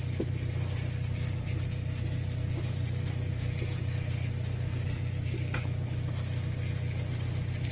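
A motor engine running at a steady speed, giving a constant low hum.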